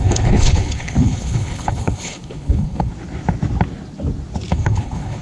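Irregular knocks and clicks aboard a small fishing boat, over a low rumble of the boat and water, with a louder rush of noise in the first two seconds.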